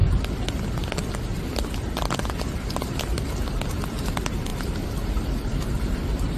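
Rain falling at night, with many irregular drops tapping on leaves over a steady low rumble.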